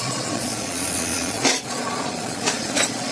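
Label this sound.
machine shop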